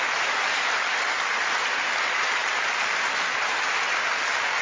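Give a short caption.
Concert-hall audience applauding.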